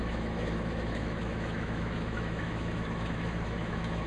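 Reef aquarium equipment running: a steady low electric pump hum under the even rush of circulating water.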